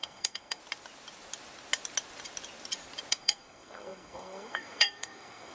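A metal spoon tapping and clinking against a container as flour is scraped and knocked out into a bowl: an irregular run of sharp taps, then one louder, ringing clink a little past halfway.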